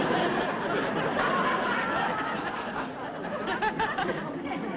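Studio audience laughing at length, a dense wash of laughter that dies down near the end.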